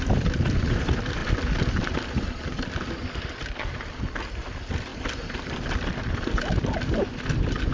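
Mountain bike ridden fast down a dirt singletrack: a steady rumble of tyres over dirt and roots and wind on the microphone, with frequent sharp clicks and rattles from the bike.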